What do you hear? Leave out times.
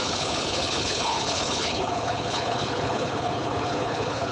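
Homemade circular saw rig running steadily, its blade ripping a teak log lengthwise as the log is pushed through; the sawing hiss swells and eases in stretches over the constant engine drone.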